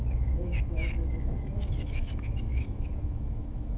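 Volvo B10BLE city bus's rear-mounted six-cylinder diesel engine idling while the bus stands still, heard from inside the cabin as a steady low rumble. A few faint high chirps and clicks come in over it during the first two seconds.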